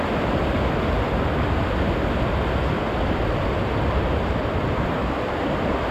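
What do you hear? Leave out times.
Water rushing over a concrete river weir in a steady, even spill, heard up close.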